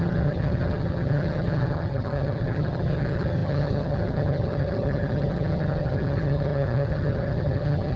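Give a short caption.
Boat engine running steadily under way: a constant whine over a low, uneven rumble.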